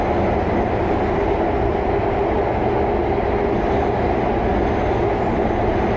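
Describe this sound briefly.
SMRT C830 Circle Line metro train running between stations, heard from inside the car.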